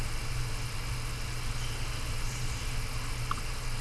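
Room tone: a steady low hum with a faint haze above it, and a faint short blip about three and a half seconds in.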